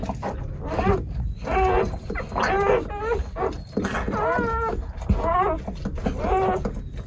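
Newborn Doberman puppies crying: a string of short, high, wavering squeals, about one a second.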